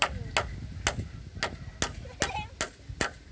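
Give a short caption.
Hammer driving nails into a wooden pole of a building frame.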